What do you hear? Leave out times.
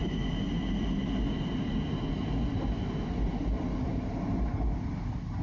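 Madrid Metro 6000-series electric train (CAF, 1998) running along the track, its wheels clicking over the rail joints.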